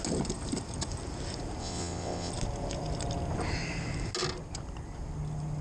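Scattered small clicks and taps of a caught inshore lizardfish being handled and unhooked in a small boat, with one sharp knock about four seconds in. A low steady hum comes in near the end.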